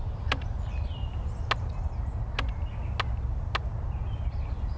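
Axe chopping into a log: six sharp, irregularly spaced strikes on the wood, over a steady low rumble.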